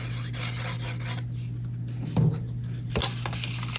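Cardstock being handled and folded by hand: soft paper rubbing and sliding over a faint steady hum, with a few short crisp taps, the sharpest about two and a half seconds in and lighter ones near three and four seconds.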